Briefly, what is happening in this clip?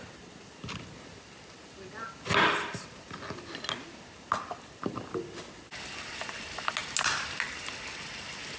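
Food-prep sounds on a wooden cutting board: scattered knocks and taps.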